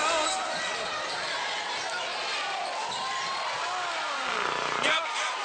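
Live game sound in a school gymnasium: spectators' voices and shouts echoing in the hall, with a basketball bouncing on the hardwood court.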